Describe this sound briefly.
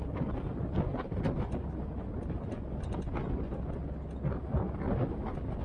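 Open military-style Jeep driving along a gravel track: the engine running steadily under a dense clatter of small knocks and rattles from the body and the tyres on gravel.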